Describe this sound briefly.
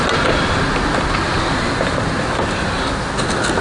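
Hard plastic fairing parts being handled and set into place inside a motorcycle fairing: scattered sharp clicks and knocks at uneven intervals.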